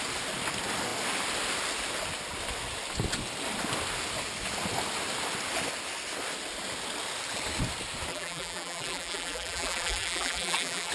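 Steady rush of water along the hull of a Paceship PY 26 sailboat under sail, with wind buffeting the microphone in a few low gusts, the biggest near the end.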